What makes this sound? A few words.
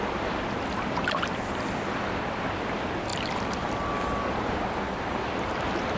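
river water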